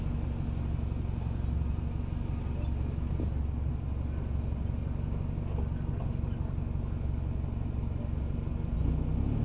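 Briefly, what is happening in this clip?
A motor vehicle's engine running continuously.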